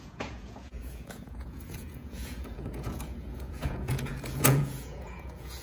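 Scattered light clicks and handling knocks, then a door shutting with a sharp thump about four seconds in.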